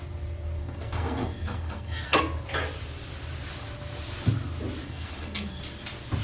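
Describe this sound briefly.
A steady low hum inside an elevator cab, broken by several light clicks and knocks.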